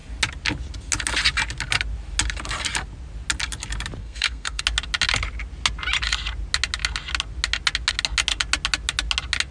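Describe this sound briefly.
Long fingernails tapping rapidly on a car's dashboard buttons and plastic console trim. The sharp clicks come in quick flurries with brief pauses between them.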